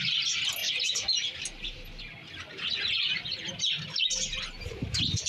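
A flock of budgerigars chattering and chirping continuously, many short chirps overlapping. Just before the end comes a short, loud rising squeak with a low rumble.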